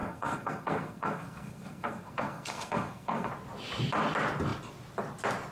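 Chalk tapping and scratching on a chalkboard as words are written: a quick, irregular run of short, sharp clicks and brief scrapes.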